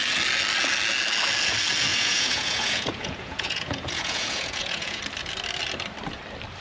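Steady hiss of wind and moving river water around a small fishing boat, easing about two and a half seconds in, with a few faint knocks.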